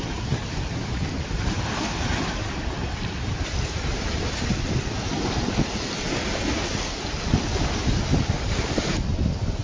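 Wind buffeting an outdoor microphone beside choppy lake water: a steady, rough rush of noise with a low rumble that thins out in the upper range near the end.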